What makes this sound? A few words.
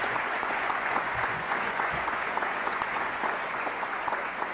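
applause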